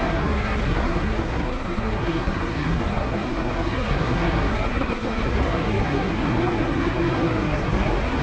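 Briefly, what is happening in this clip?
Yamaha R6 inline-four engine running at a steady highway cruise.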